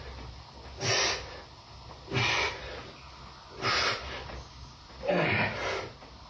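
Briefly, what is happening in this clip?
A man's forceful breaths while pressing dumbbells, one sharp exhale per rep.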